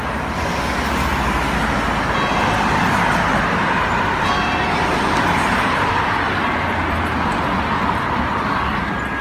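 City street traffic noise: cars passing in a steady, unbroken wash of sound.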